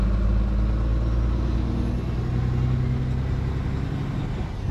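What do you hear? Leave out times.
Diesel engine of a Kenworth semi truck heard from inside the cab, running steadily on the road.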